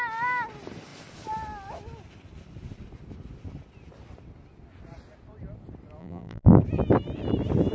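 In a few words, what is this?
child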